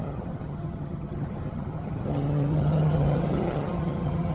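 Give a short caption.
Toyota Crown driving, heard from inside the cabin: a steady low road and engine rumble with a few faint clicks.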